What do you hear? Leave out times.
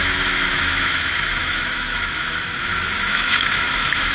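Snowmobile engine running on the trail, its pitch rising and falling gently as the throttle changes.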